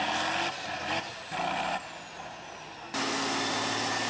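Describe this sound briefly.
Heavy trial trucks' engines working hard off-road.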